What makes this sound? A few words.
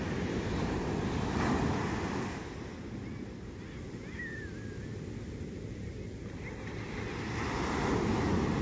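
ocean waves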